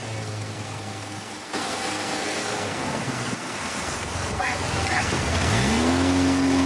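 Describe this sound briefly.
Motorboat engines on a river, their pitch rising and falling.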